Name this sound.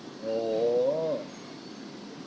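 man's voice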